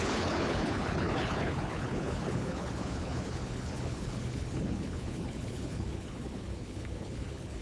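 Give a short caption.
Thunderstorm.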